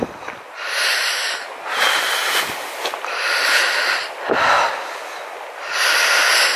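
A walker's heavy breathing close to the microphone, one loud breath every second or two, as he keeps walking after a long, hot hike. There are a couple of short low bumps, one midway and one near the end.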